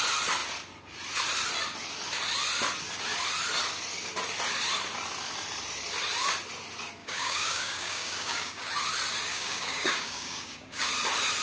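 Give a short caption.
Small electric motors and gearboxes of remote-control monster trucks whirring as they drive, a hissing whir with short whines that rise in pitch as the motors speed up. The sound cuts out briefly a few times, when the throttle is let off.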